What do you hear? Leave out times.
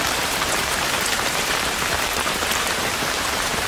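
Waterfall splashing into a pool: a steady, even rush of falling water with fine spattering.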